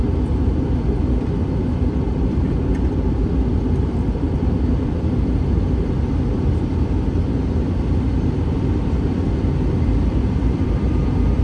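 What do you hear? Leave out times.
Steady cabin noise inside an Airbus A321 airliner.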